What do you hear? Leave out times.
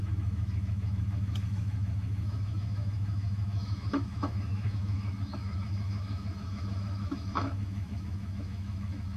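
Vehicle engine idling, heard from inside the cab: a steady low hum.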